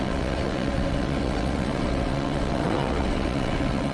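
Spindle of a 2002 Mazak SQT-250 MSY CNC lathe turning its chuck with no cut, a steady mechanical running noise with a faint hum, swelling slightly about three seconds in.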